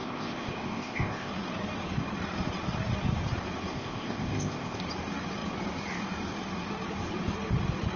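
Steady low background rumble, like an engine or traffic running, with a few faint taps over it.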